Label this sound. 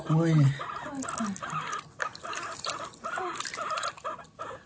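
guinea pig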